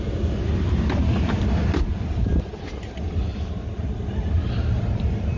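Plastic clicks and knocks from a pickup's center-console storage tray and lid being handled, the loudest about one and a half seconds in, over a steady low cabin hum.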